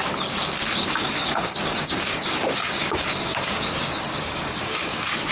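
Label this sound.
knife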